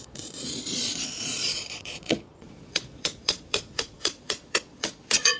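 Glass cutter's wheel scoring a pane of horticultural glass with a short hiss. Then a string of sharp taps on the glass along the score line, about four a second. The last taps leave the glass ringing briefly.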